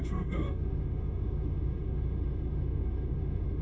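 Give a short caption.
Semi truck's diesel engine idling with a steady low rumble.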